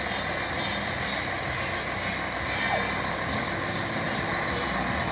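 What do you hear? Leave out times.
Scania diesel engine of a Viação Cometa Flecha Azul coach running as the coach drives slowly away, the sound fading gradually.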